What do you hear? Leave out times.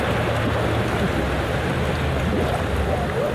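Swimming-pool water sloshing and bubbling as scuba divers sink below the surface, with their exhaled regulator bubbles breaking at the surface, over a steady low hum.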